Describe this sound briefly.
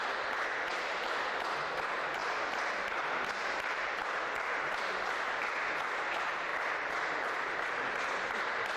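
Crowd applauding: steady, unbroken clapping from many hands that holds the same level throughout.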